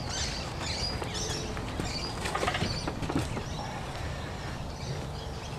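Knocks and clatter from a portable air compressor, not running, being carried and set down, with a few bird chirps near the start.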